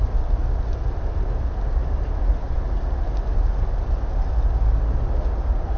Tempelhofer Feld, Berlin - oak tree, leaves, wind and drone
leaves of an oak tree in the wind, intense drone from the autobahn / motorway because of wind from south west.
(PCM D50, Primo EM172)
Berlin, Germany, 17 December 2013